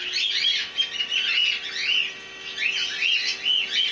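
Baby Senegal parrot chirping and squeaking in quick, high, bending calls, in two bouts with a short lull about halfway.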